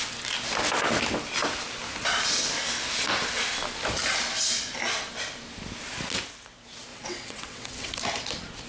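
A large paper sheet rustling and scraping on a wooden floor as a toddler scribbles with crayons and handles the sheet, with a few sharp clicks.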